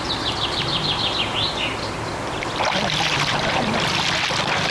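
Water splashing as a large carp is let go by hand into a pond and kicks free, starting about halfway through. Before it comes a quick run of high chirps.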